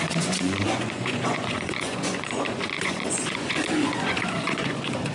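Light irregular clicking and scraping of a T-handle screwdriver turning a screw out of a scooter's plastic body panel.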